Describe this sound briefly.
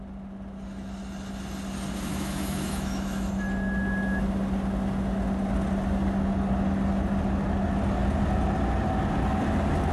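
2M62U twin-section diesel locomotive pulling away with a passenger train.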